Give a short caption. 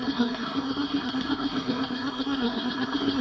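Prototype oval-ring compressed-air engine running steadily on about 110 psi of shop air, with a rapid, even pulsing of exhaust air.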